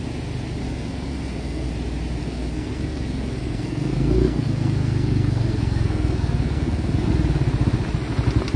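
Small Honda motorcycle engine running as the bike rides up a dirt road, growing louder as it comes close. Near the end it settles into an even, pulsing idle close by.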